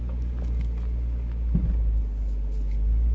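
A 2016 Jeep Wrangler Unlimited Rubicon's 3.6-litre V6 engine drones steadily under load as the Jeep climbs a steep dirt hill, heard from inside the cabin. A brief thump comes about one and a half seconds in.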